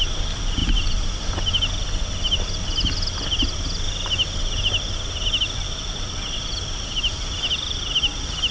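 Night insects: a cricket-like chirp repeats about one and a half times a second over a steady high buzz of other insects. A low rumble of footsteps and camera handling is louder in the first few seconds, and a few small clicks come through.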